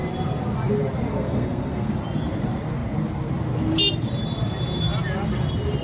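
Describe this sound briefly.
Busy city-street ambience: steady traffic noise with people talking, and several short vehicle-horn toots.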